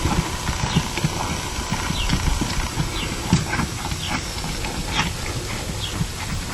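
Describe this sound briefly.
Quarter horse gelding's hoofbeats on soft dirt arena footing at a lope, an irregular run of dull thuds, with frequent short high-pitched sounds over them.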